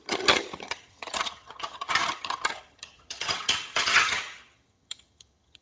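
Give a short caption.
A sharp click.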